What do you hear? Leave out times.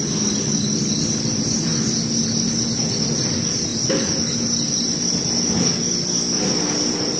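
Cricket chirping in a steady, continuous high-pitched trill, with a few faint knocks along the way.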